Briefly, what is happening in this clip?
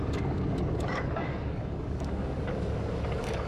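Heavy tow truck's diesel engine running steadily, with occasional sharp metal clinks from chains and rigging hardware.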